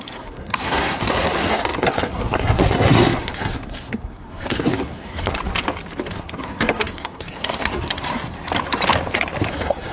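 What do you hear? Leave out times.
Scrap and debris being rummaged through and shifted in a dumpster.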